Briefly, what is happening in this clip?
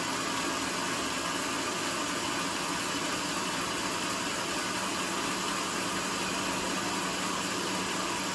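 A sawmill's large band saw running steadily.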